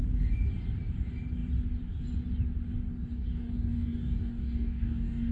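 A steady engine hum over a low rumble, with a few short bird chirps about a second or two in.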